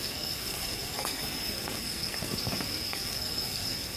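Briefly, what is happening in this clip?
An insect calling with one steady high-pitched tone over faint night ambience.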